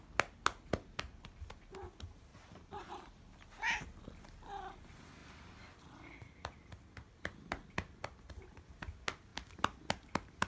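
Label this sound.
hand pats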